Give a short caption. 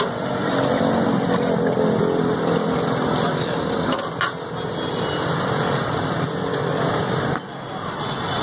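Steady street traffic noise with some voices, and a few sharp clinks of a steel ladle and glass at a juice stall.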